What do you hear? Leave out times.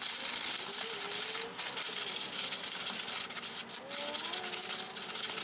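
A hand rubbing oil finish over a rough, bark-covered wooden root: a scratchy scrubbing hiss made of many uneven strokes.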